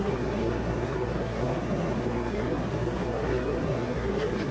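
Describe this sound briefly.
A narrowboat's diesel engine running steadily under way, a constant low hum.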